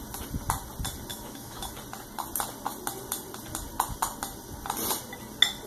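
Close-miked eating sounds: many small wet clicks of chewing and lip-smacking on black bean noodles, mixed with chopsticks tapping a ceramic bowl; a single sharp click just after five seconds in is the loudest.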